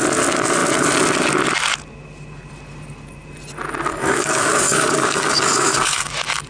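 Clatter of faux-pearl beads and then of flat glass gems spilling onto a laminate floor, played in reverse. There are two bursts of dense clicking, the first at the start and the second about three and a half seconds in, each swelling and then cutting off suddenly.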